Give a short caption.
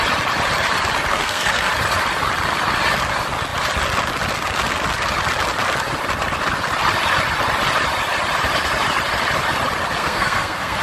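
Steady running noise of a moving express passenger train heard from an open coach doorway: wheels on the rails and rushing air, loud and even.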